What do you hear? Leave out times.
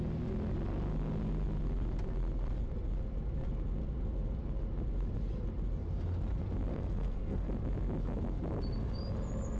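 Car engine running steadily at low revs, heard from inside the cabin.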